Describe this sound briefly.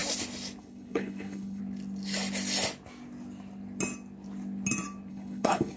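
Metal fork clinking and scraping against a bowl while noodles are twirled and eaten, with several longer noisy slurps between the clicks. A steady low hum runs underneath.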